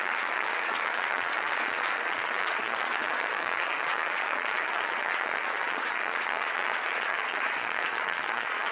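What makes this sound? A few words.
applause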